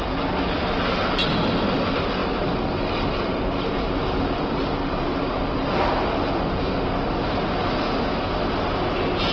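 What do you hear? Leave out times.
A machine running steadily, with a constant low hum under a loud rumble.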